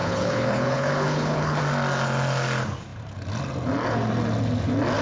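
Drag car engine revving hard. It cuts off abruptly about three seconds in, then picks up again and revs about a second later.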